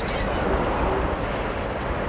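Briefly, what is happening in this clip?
Steady rush of wind and sea water with a low rumble.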